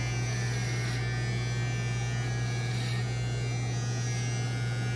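Electric hair clipper running steadily.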